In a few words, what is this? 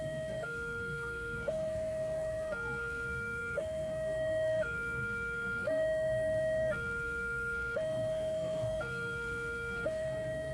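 level crossing alarm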